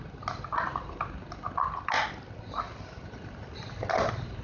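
Plastic lid of a manual chopper being pressed and twisted onto its clear plastic bowl: a series of light plastic clicks and knocks, the sharpest about two seconds in and another just after four seconds.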